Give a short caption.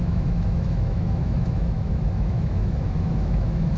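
Airbus A320-211 cabin noise on descent: a loud, steady roar of airflow and the CFM56 engines, heaviest in a deep low rumble, with a faint steady hum over it.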